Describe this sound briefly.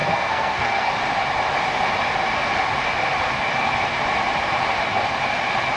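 Passenger train running at speed, heard from inside a carriage: a steady rumble of wheels on rails with a constant whine of several held tones over it.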